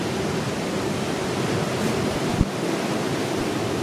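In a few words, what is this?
ocean waves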